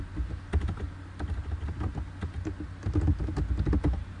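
Typing on a computer keyboard: a run of irregular key clicks, many with a dull low thud.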